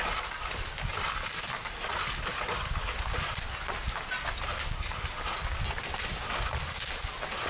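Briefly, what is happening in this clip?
Wind buffeting the microphone in an uneven low rumble, with scattered light clicks and knocks from long bamboo poles scraping loose sand and small stones down a sand cliff face.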